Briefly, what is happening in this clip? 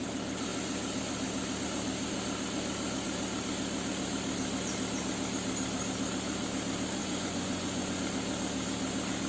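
First-generation Volvo S60's five-cylinder engine idling just after a cold start, heard at the exhaust tailpipe.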